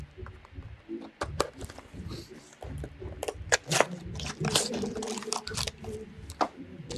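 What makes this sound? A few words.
packaging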